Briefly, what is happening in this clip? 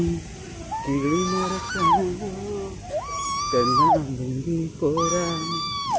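Swing hangers squeaking on a metal swing set as it swings.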